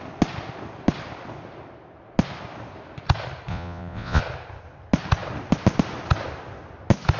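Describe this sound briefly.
Aerial firework shells bursting in a display.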